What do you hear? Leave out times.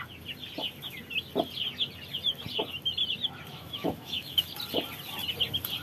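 A crowd of day-old chicks peeping continuously in high, rapid chirps, with the mother hen giving short, low clucks now and then.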